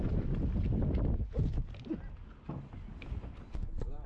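Wind buffeting the microphone on a boat at sea, heaviest in the first couple of seconds, with scattered knocks and clicks of handling.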